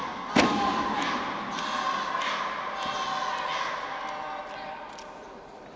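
A single sharp impact from the lucha libre wrestling about half a second in, followed by the crowd shouting and cheering, which slowly fades away.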